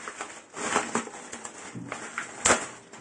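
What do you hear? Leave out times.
Thin plastic packaging bag crinkling and rustling as it is worked off a shovel's plastic D-handle, in irregular crackling handfuls.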